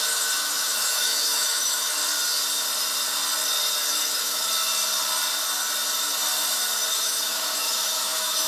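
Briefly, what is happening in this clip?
Metabo angle grinder in a crack-chaser cart running steadily as it cuts concrete, with the Pullman Ermator S26 HEPA dust extractor drawing off the dust.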